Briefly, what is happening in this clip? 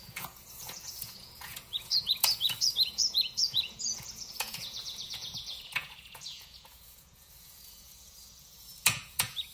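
A bird singing.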